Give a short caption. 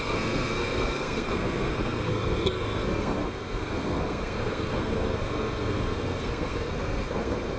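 Kawasaki Versys 650 parallel-twin motorcycle cruising at steady road speed, its engine hum under a constant rush of wind and road noise.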